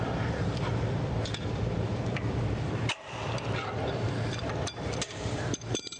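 Metal clicks and clinks of a steel snap hook being unclipped from a straight cable bar, then the bar being handled and set down, with several sharp clicks close together near the end.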